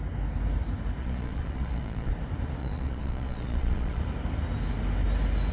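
Low, steady rumble of a train approaching along the line, still some way off, with a faint high wavering whistle about one and a half to two and a half seconds in.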